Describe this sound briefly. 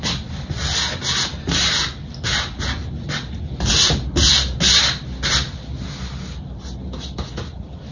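Large flat paintbrush scrubbing acrylic paint onto a stretched canvas: many short, scratchy bristle strokes in quick runs with pauses between, and the brush dabbed in the paint on the palette now and then.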